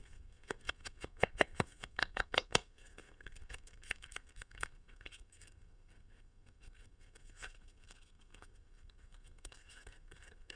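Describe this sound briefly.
Paper being cut with scissors.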